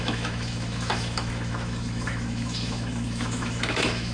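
Light clicks and ticks of slip-joint pliers working a spring hose clamp on a car's radiator hose as the clamp is squeezed and slid back, with a few louder clicks near the end, over a steady low hum.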